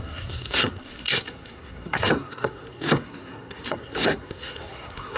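A steel cleaver chopping lemongrass and ginger on a wooden cutting board: sharp knocks of the blade striking the board, about nine of them at uneven intervals, some in quick pairs.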